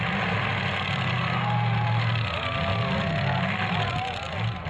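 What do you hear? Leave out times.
Demolition derby car engines running and revving, their pitch rising and falling as the cars push and manoeuvre, with faint voices over the top.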